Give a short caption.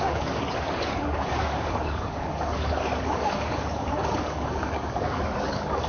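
Steady rushing and trickling of water over a low, even hum.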